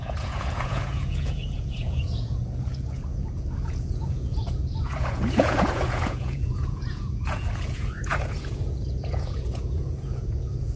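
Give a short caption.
Shallow ditch water sloshing and trickling as a man wades and works his hands in it while setting a frog trap, with small splashes now and then.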